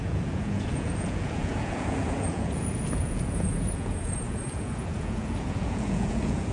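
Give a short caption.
Steady city street traffic noise from cars and other road vehicles running past.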